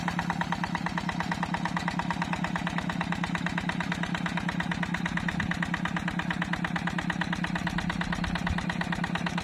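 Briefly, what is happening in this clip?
Yanmar two-wheel hand tractor's single-cylinder diesel engine running steadily while it pulls through paddy mud, with a fast, even firing beat.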